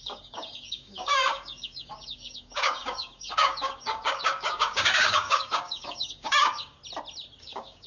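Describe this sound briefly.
Hen clucking repeatedly with several loud, drawn-out squawks, her alarm at a snake close by. A continuous high peeping from a chick runs underneath.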